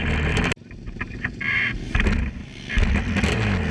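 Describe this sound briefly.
Sport quad (ATV) engines under hard throttle in sand: the pitch climbs and wavers, holds high and steady.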